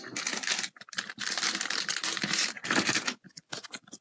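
Thin plastic card sleeve being handled, crinkling in irregular bursts for about three and a half seconds, then a few short clicks near the end.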